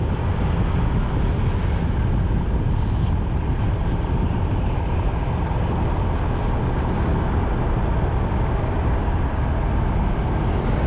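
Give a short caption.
Steady traffic and road noise from riding a motorcycle through city streets, even throughout and heaviest in the low rumble.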